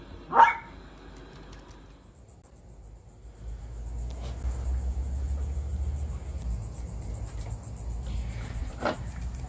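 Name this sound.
dog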